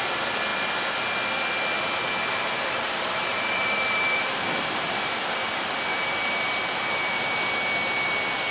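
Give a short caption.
Airbus A320 flight deck in climb: a steady rush of airflow and engine noise, with a faint high whine that drifts slightly lower in pitch.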